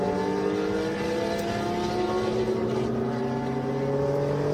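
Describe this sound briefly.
Porsche track car's engine heard from inside the cabin, pulling hard under acceleration.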